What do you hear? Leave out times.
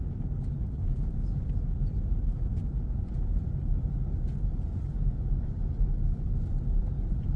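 Steady low rumble of an airliner cabin: engine and airflow noise that holds even throughout, with no change in pitch.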